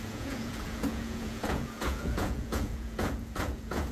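Knife chopping fruit on a cutting board, in quick even strokes about three a second, starting about one and a half seconds in, over a steady low background hum.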